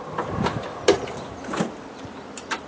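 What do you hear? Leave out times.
Clicks and knocks of a vacuum pipe and its fitting being worked loose and handled by hand.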